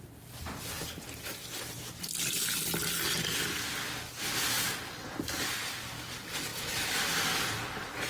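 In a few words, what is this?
sponge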